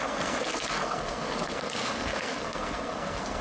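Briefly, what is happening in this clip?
Shallow stream water rushing steadily, with splashing as people wading in it scoop up water with their hands and splash it onto their faces.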